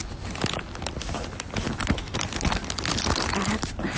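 Irregular crackling and rustling close to a handheld phone's microphone, with many sharp ticks scattered through it.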